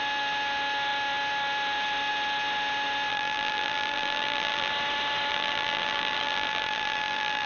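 RC model jet's motor running at steady throttle in flight, a constant high whine with rushing air over it, heard loud and close from a camera mounted on the plane.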